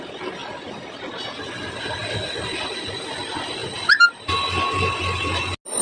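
Metal lathe running in a workshop, a steady mechanical noise with a faint high whine, broken a little after three and a half seconds in by a short, loud high squeal that rises in pitch; right after it the background changes suddenly to a steadier hum with tones.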